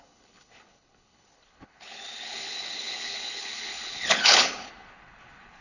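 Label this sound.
power tool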